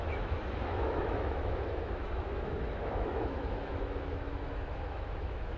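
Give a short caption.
Jet airliner engines running, a steady deep rumble with a continuous hiss above it.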